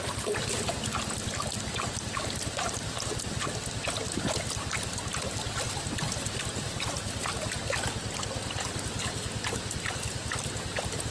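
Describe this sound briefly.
Water sloshing and trickling, with frequent sharp clicks and splashes over a steady low hum.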